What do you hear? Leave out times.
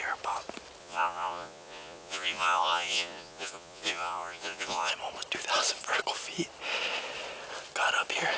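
A man whispering close to the microphone in short phrases.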